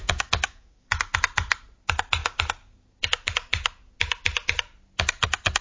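Typing on the CU65, a 65% aluminium hot-swap mechanical keyboard fitted with Durock L7 linear switches. Six quick runs of keystrokes, five or six clicks each, come about once a second with brief pauses between.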